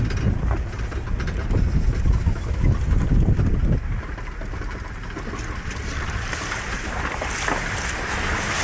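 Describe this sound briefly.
Safari vehicle driving on a rough dirt track: a steady low engine and tyre rumble with wind buffeting the microphone.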